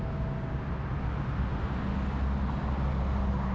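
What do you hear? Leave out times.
Steady low rumble of a running engine, rising and falling slightly in loudness.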